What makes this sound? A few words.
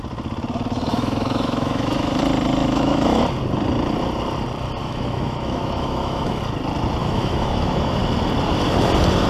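dirt bike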